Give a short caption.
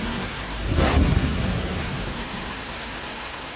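Thunderstorm sound.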